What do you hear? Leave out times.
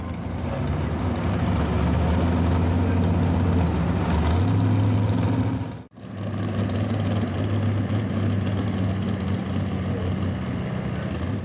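Modified small-block V8 of a 4x4 pulling truck at full throttle hauling a pulling sled.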